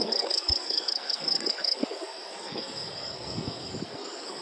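Cricket chirping, a run of high-pitched chirps at about five or six a second that stops about two seconds in, with faint scattered crackles underneath.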